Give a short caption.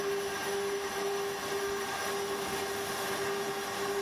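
Asada Beaver 4 Eco portable band saw running under load, its blade cutting through a metal pipe clamped in the chain vise. A steady motor and blade hum with one strong, constant tone over the rasp of the cut.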